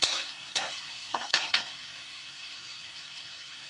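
Metal spatula scraping and knocking against a steel wok about five times in the first two seconds as crab pieces are stirred in hot oil, then a steady sizzle of the crab frying.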